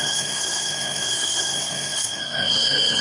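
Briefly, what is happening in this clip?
Bryant 100,000 rpm high-speed spindle running on a test bench during its final run-off test.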